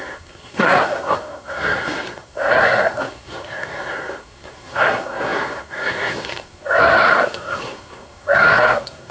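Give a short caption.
A woman breathing hard through a set of seated knee tucks on a bench.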